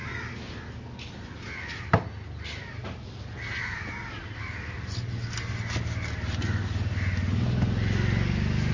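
Crows cawing repeatedly, mixed with knife strokes knocking on a wooden chopping block; one sharp knock about two seconds in is the loudest sound. A low steady hum runs underneath.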